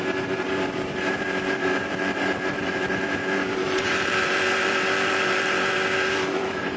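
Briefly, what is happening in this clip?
Small boat's motor running steadily at speed, a constant droning tone.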